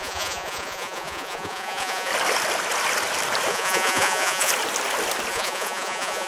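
River water rushing steadily over a shallow riffle. About one and a half seconds in it gets louder and brighter, with a few splashes as a hooked fish thrashes near the landing net.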